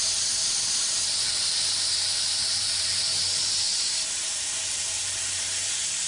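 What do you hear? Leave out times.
CO2 laser cutting machine at work: a steady hiss of its air-assist blower and exhaust fan over a low hum.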